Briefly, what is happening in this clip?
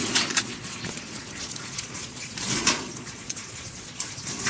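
Running water splashing: a thin stream pouring onto a corrugated metal sheet and over gutted trout held under it to rinse out the body cavity, with uneven splashes as the fish are moved.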